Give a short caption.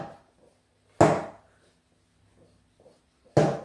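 Moulting comb raked through a cat's very dense coat in four short scraping strokes, each starting sharply and tapering off, the last two close together.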